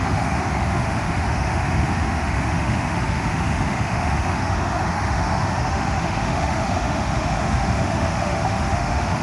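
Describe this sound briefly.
Nugget Falls, a large waterfall, pouring down a rock face: a steady, unbroken rush of falling water.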